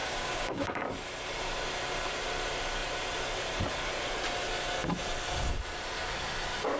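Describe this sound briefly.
Metal clinks and knocks of a wrench and parts as a Ford 6.0 Powerstroke high-pressure oil pump is taken apart by hand.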